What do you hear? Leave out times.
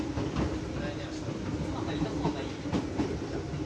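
Fujikyu Railway train running on the rails, heard from inside the passenger car: a steady rumble with the wheels clicking over rail joints, the clicks thinning and the sound easing as the train slows into a station.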